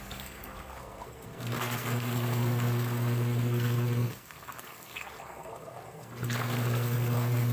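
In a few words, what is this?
washing machine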